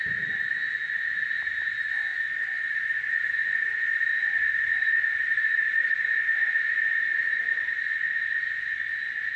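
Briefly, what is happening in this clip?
Cicadas singing in the treetops.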